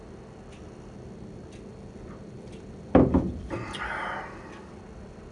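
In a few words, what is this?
glass bottle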